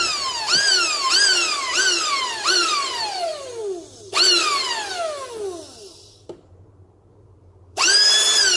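775 DC motor of a homemade 3D-printed pump, run dry by touching its lead to a 12 V battery terminal. It whines up to speed at once and falls in pitch as it coasts down whenever contact is broken. It is tapped on several times in quick succession at first, then given two more separate bursts about four and a half and seven and a half seconds in, each winding down.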